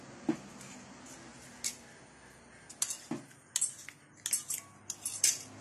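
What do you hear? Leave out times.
Metal spoon and fork clinking and scraping on a ceramic plate while eating, over a low steady hum.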